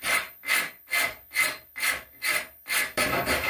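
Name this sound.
wood rasp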